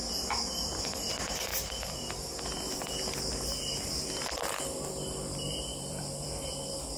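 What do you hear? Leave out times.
Steady, high-pitched chirping of insects, with a regular pulsing chirp repeating throughout, over a faint low hum.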